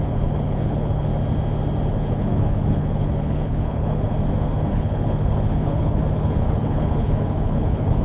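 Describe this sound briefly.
Kitfox light aircraft's piston engine and propeller droning steadily, heard from inside the cockpit in a descent.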